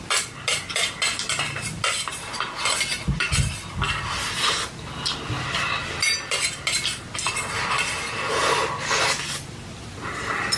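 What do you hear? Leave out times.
Close-miked eating of ramen noodles: an eating utensil clicking and scraping against a dish again and again, amid chewing sounds.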